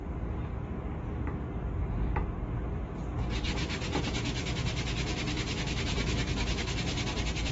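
A hand rubbing briskly over a paper hair-removal strip on the leg, smoothing it down onto the cold-waxed skin: a fast, even, scratchy back-and-forth rubbing that starts about three seconds in, after a few faint taps.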